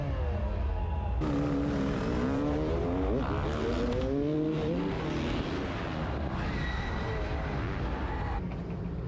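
Freestyle motocross dirt bike engines revving, their pitch climbing and dropping again and again as the throttles are worked.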